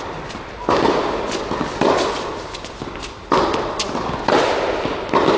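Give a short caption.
Tennis rally.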